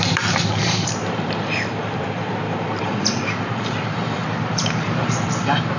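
A single sharp click of snail shells knocking together as a roasted sea snail is picked out of the ashes, followed by a few faint, short high chirps over steady background noise.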